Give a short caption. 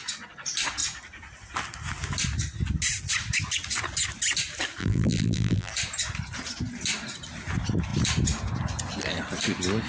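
Two Turkmen Alabai (Central Asian Shepherd) puppies playing.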